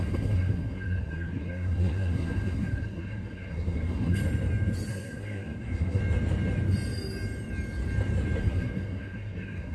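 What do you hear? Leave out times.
Double-stack container freight train wagons rolling past close by.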